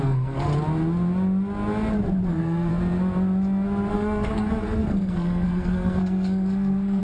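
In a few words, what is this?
rally car engine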